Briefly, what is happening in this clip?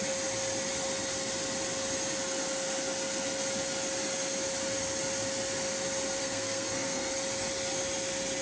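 Bee vacuum running steadily with one constant whine, sucking bees out of tree branches through its pipe.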